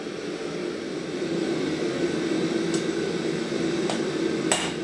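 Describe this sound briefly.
Hand hammer striking a red-hot steel file on an anvil, forging it into a drawknife blade.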